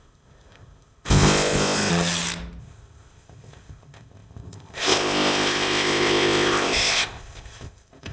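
Handheld electric power tool run in two short bursts, the second longer. Each time the motor starts suddenly and whines steadily; the first winds down with a falling pitch, and the second cuts off.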